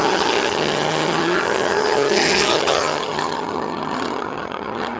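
A car accelerating hard past on a flyby pull, its engine note rising in pitch as it revs, loudest about two and a half seconds in as it passes, then fading away.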